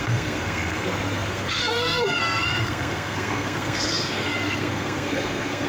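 Small kitten meowing: a longer, high meow about one and a half seconds in, a shorter one about three and a half seconds in, and another starting right at the end.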